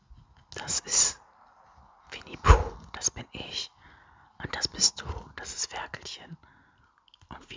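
Close-miked whispering in short, irregular bursts, with one louder pop into the microphone about two and a half seconds in.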